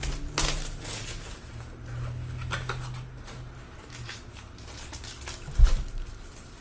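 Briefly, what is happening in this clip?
Crinkling and tearing of the plastic wrapper on a trading-card pack as it is unwrapped by hand, in a series of short crackles.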